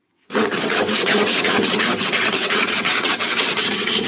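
A strip of 320-grit abrasive cloth shoe-shined back and forth around the steel handle of a Record No.52 vice, polishing the metal. The rapid, even rubbing strokes, several a second, start about half a second in after silence.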